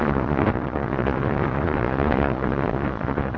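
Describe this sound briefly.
Loud, steady wind noise buffeting the microphone, with sea surf washing on the beach beneath it.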